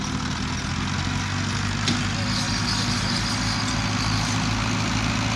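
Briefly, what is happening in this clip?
Farm tractor's diesel engine running steadily under load as it drags a rear leveling blade through loose soil, with a few sharp knocks from the machinery.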